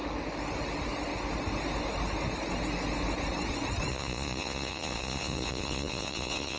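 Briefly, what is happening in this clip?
Greater Anglia electric multiple unit moving slowly through the platform with a steady rumble of wheels on rail.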